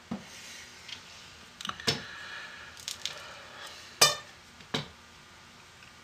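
Bars of hot-process soap being handled and cut on a wooden wire soap cutter: a series of irregular knocks and clacks as the soap and the cutter's parts are moved and set down. The loudest, with a short ringing tail, comes a little past the middle.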